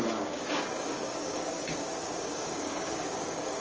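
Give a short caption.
Small gas blowtorch flame hissing steadily as it heats a model boiler's end cap to sweat the soft-soldered joint, with a few light clicks and taps.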